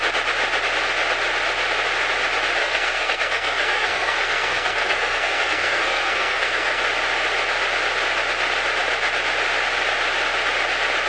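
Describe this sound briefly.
Steady hiss on the Lake amphibian's intercom audio, with a faint steady tone, over the muffled drone of the engine while taxiing. The hiss is a radio fault the crew was trying to trace, first suspected to be a headset jack.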